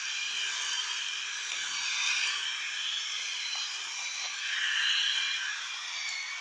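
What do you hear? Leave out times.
Homemade string trimmer built from a corded electric drill, running at high speed and cutting grass: a steady high motor whine with a hiss, its pitch wavering up and down as the head meets the grass.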